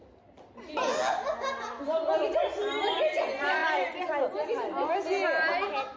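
Several voices, women's and a small child's, talking over one another with some laughter, after a short lull of about a second.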